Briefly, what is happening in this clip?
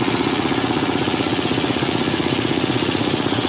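Electric air compressor running just after switching on, its piston pump making a rapid, steady pulsing.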